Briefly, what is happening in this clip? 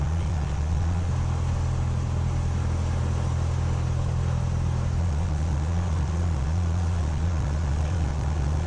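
Cessna 172SP's four-cylinder Lycoming IO-360 engine and propeller running steadily at low power, heard from inside the cockpit as a loud, even drone.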